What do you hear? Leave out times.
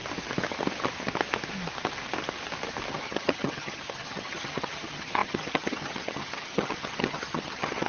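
Downpour of rain falling on the broad leaves of trees and undergrowth: a dense, steady patter, with many individual drops tapping distinctly close by.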